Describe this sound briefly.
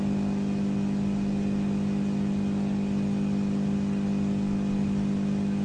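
Steady low electrical hum made of several constant tones under a faint hiss, unchanging throughout.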